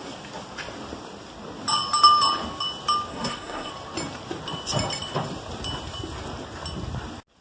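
Sheep and goats stirring and feeding in a straw-bedded barn stall, with rustling and a few light clinks and knocks, and a brief ringing clink about two seconds in. The sound cuts off suddenly near the end.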